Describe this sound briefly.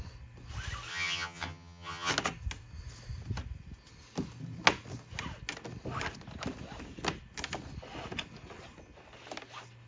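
Bungee cord being pulled and threaded through the plastic deck fittings of a kayak. It makes repeated rasping swishes as the cord slides, with scattered knocks and clicks from the fittings and the hollow plastic hull.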